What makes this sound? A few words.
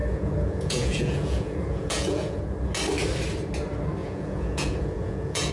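spoon and pot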